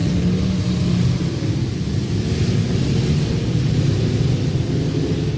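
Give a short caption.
Several stock V8 demolition derby cars' engines running and revving together.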